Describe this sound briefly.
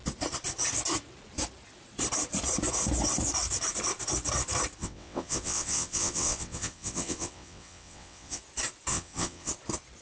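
A pen scribbling quickly back and forth on paper to colour in a shape, in runs of rapid scratchy strokes.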